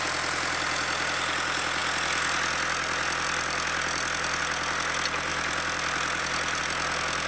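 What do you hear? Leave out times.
Engine of a Bucyrus-Erie 22-W cable-tool drill rig running steadily, with a few sharp metallic knocks.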